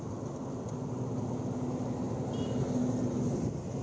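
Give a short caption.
Wind buffeting a phone microphone outdoors.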